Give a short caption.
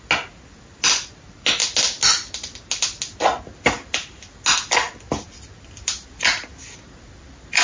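Slime being kneaded and pressed by hand, giving irregular sharp sticky clicks and pops, sometimes single and sometimes in quick clusters.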